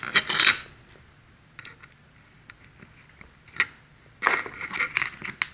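Plastic Lego bricks being handled and pressed together: short clicks and rattles. There is a loud burst about half a second in, scattered small clicks after it, then another cluster of clicks from about four and a half seconds on.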